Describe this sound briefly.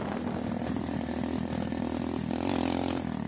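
Motorcycle engines running steadily on a dirt road.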